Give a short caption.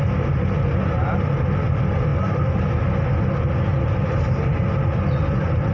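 Steady low drone of a river ferry's engine, heard from its deck.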